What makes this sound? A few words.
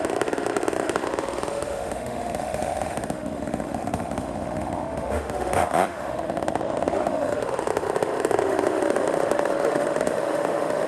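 chainsaw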